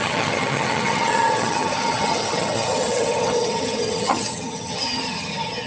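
An electric woodworking power tool running loudly and steadily, its motor whine sagging in pitch in places as it works wood. There is one sharp click about three and a half seconds in.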